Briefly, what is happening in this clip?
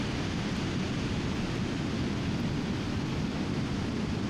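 Steady noise of ocean surf and wind on a beach.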